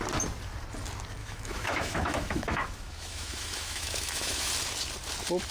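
Dry grass and dead leaves rustling and crunching as the ground cover is disturbed by hand and underfoot while searching for snakes. A cluster of sharp crackles comes about two seconds in, with softer rustling later.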